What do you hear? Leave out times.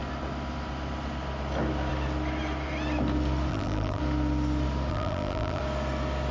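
Diesel engine and hydraulics of a wheeled material handler running steadily under load.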